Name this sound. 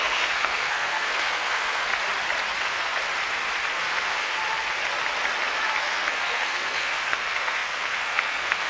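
audience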